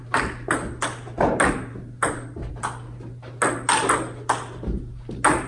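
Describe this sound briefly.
Table tennis rally.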